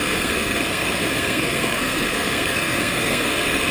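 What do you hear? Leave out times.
Whitewater river rapids rushing over rocks below a bridge: a steady, even noise of fast-flowing water.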